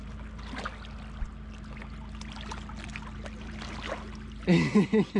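Icy water sloshing and trickling as a man sits immersed in a hole cut in lake ice, over a steady low hum. Near the end comes a short burst of loud shouts.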